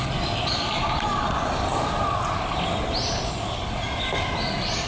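Steady outdoor background noise with two faint rising-and-falling calls from Japanese macaques, about a second and two seconds in, and a few light clicks.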